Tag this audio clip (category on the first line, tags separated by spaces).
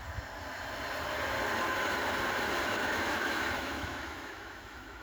Soundscapes > Urban
Drive-by Tram field-recording